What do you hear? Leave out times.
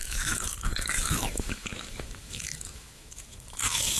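Close-up crunching and chewing of a Loacker wafer biscuit, crisp bite after bite.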